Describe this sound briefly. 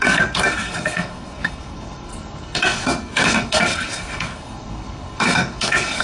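A metal seafood fork scraping and clinking against the inside of an opened round tin can, scooping sardines out of the brine. The clinks come in irregular clusters, many with a short metallic ring.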